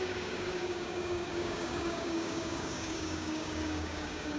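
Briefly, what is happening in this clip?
JR West 201 series electric commuter train running past along the platform: wheels rumbling on the rails.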